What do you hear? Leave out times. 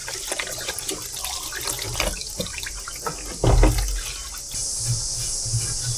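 A steady hiss of liquid washing the freshly honed cast hydraulic lift cylinder housing.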